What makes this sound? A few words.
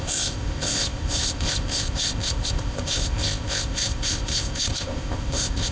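paintbrush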